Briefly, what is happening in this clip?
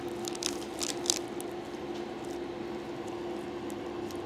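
Hands and skin rustling against the patient and the treatment table as the neck is taken hold of for an adjustment, with a few sharp clicks.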